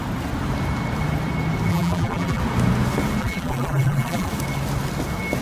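Street traffic: a vehicle engine running close by with a steady low hum. A faint, thin, steady high tone comes in about a second in and stops near the end.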